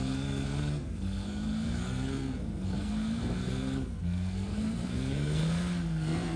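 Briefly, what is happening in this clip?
Rock-crawler buggy engine revving up and down in repeated short throttle bursts while climbing over boulders under load.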